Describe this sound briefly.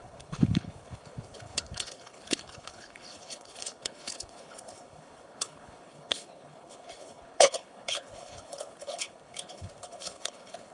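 Jetboil camp stove being unpacked and fitted together by hand: scattered clicks, clinks and light knocks of metal and plastic as the cup, burner and fuel canister are handled and joined.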